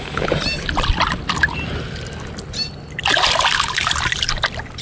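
A smallmouth bass splashing in shallow water at the shore as it is released by hand, kicking away in two bursts: one about three and a half seconds in, another near the end.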